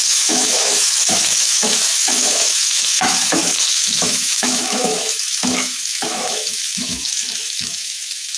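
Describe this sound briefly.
Baby potatoes sizzling as they fry in hot oil in a nonstick pan, the sizzle loudest just after they go in and dying down gradually. A spatula stirs them.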